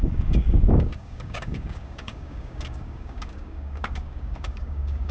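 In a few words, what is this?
wind, traffic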